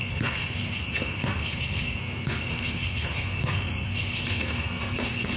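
Basketball being dribbled on a hard court: four loud bounces about a second apart, then fainter ones. Underneath runs a steady high chorus of crickets.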